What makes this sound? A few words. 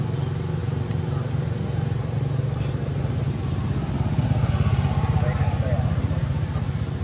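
vehicle engine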